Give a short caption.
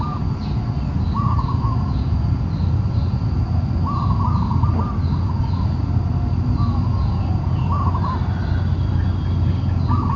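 Birds calling.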